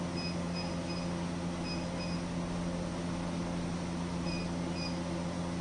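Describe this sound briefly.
Triple-wavelength diode laser hair removal machine running with a steady hum from its cooling, and short high beeps, singly and in quick runs of two or three, as its touchscreen is tapped.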